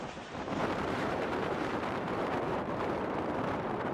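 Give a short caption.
Strong wind buffeting the microphone over the jet noise of a Boeing 737-400 airliner flying overhead on landing approach.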